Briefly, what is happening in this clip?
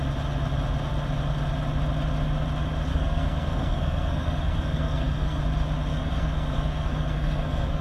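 International Harvester 986 tractor's six-cylinder diesel running steadily at working speed while pulling an M&W round baler, a constant drone with no change in pitch.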